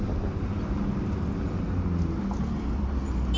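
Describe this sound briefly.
Motor traffic rumbling along an unpaved road.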